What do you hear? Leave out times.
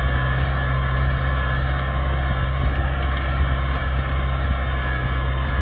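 New Holland TD90D tractor's diesel engine running steadily under load as it pulls a plough through grass sod, fading gradually as the tractor moves away.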